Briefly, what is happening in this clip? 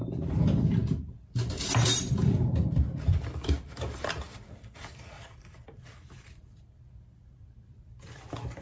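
A metal spoon clinking against a stainless steel saucepan while powder is spooned into it.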